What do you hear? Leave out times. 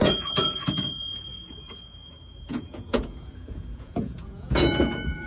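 Bells on a W-class tram.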